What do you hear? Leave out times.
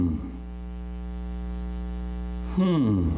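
Steady electrical mains hum with a buzz of many evenly spaced overtones.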